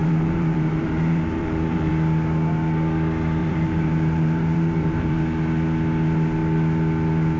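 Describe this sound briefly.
Boat's outboard motor running steadily at cruising speed, a loud constant drone that holds one pitch throughout.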